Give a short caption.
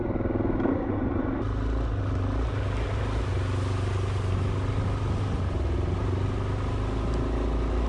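Motorcycle engine running steadily while the bike rides through a river crossing.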